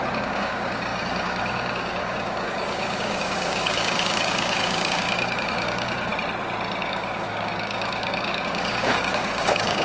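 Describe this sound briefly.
Diesel engine of a small forestry forwarder running as its hydraulic crane works, the engine note shifting as the crane moves.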